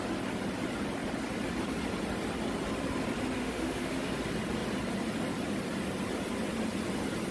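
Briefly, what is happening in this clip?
Ship's engine-room machinery running: a loud, steady drone with a low hum.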